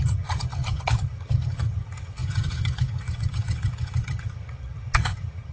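Typing on a computer keyboard: a quick run of key clicks, ending with a last single keystroke about five seconds in.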